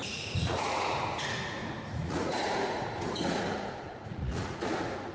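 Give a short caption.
Squash rally.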